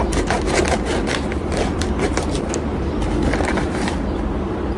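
Brown paper and plastic parcel packaging crinkling as it is handled and pulled open: a quick run of crackles that stops about four seconds in.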